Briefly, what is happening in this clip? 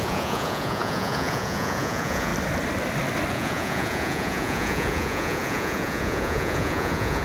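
Swollen stream of muddy overflow water rushing and churning over rocks, a steady whitewater rush.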